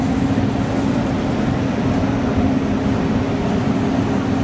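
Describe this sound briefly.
Machinery of a rubber hose extrusion line running: a steady mechanical hum with a constant low tone.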